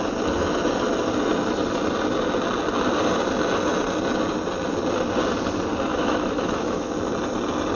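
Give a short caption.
Handheld gas blowtorch burning with a steady blue flame, a continuous rushing hiss, warming a motorcycle wheel hub so a dust seal will seat.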